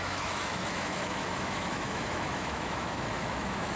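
City street traffic with buses driving past: a steady, loud road noise.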